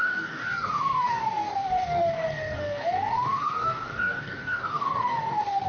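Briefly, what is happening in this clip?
Emergency-vehicle siren wailing in an even cycle.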